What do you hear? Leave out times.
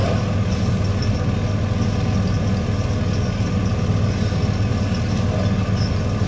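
Steady low hum of a kitchen appliance's fan motor running.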